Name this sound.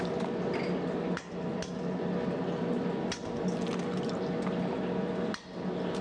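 egg cracking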